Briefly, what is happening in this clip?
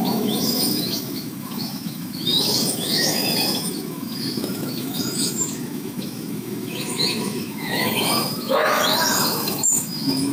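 Wild birds chirping and calling outdoors: many short, high chirps throughout.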